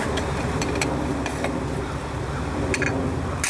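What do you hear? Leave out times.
A steady machine hum with a few light metallic clinks.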